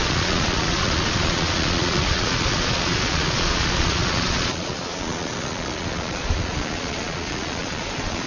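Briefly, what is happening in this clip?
Flowing water from a shallow rocky river and a waterfall.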